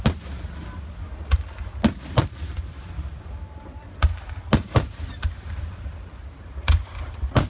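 Aerial fireworks shells bursting overhead in a display: about ten sharp bangs at irregular intervals, some in quick pairs, over a steady low rumble.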